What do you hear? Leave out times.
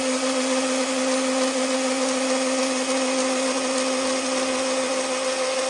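Vevor portable band saw starting up.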